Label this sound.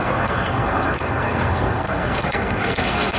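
tornado siren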